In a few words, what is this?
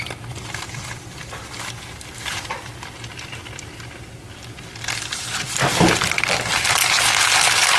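plastic bags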